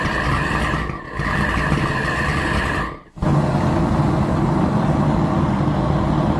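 Propane burner of a KK8 gas melting kiln just lit and burning: a roaring flame with a ringing, tonal note that fades out twice. About three seconds in, it settles into a steady, deeper roar.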